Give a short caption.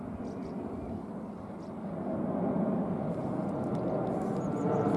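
Jet engines of a Boeing 787-8 Dreamliner on final approach, a steady rushing noise with a faint whine that grows louder as the airliner comes closer.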